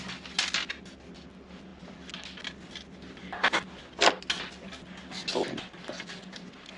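Crinkling of a plastic bag of hardware and scattered light clicks and metal knocks as a sheet-steel workbench drawer is handled and pushed onto its slide rails, with the sharpest knocks about three and a half seconds in.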